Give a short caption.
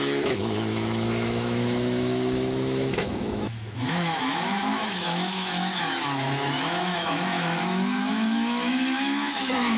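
Rally cars driven flat out, one after another: engines revving hard, their pitch climbing through each gear and dropping at the gear changes.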